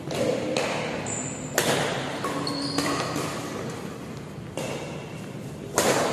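Badminton rackets hitting a shuttlecock in a doubles rally: about five sharp hits a second or so apart, the loudest an overhead smash near the end, each with a short echo.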